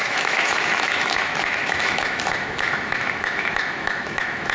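Audience applauding, the dense clapping thinning out after a couple of seconds to a few evenly spaced claps, about three a second.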